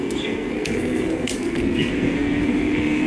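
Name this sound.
road traffic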